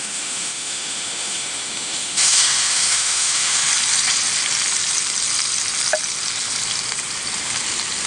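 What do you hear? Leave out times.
A piece of meat searing in a hot, oiled iron grill pan over a campfire.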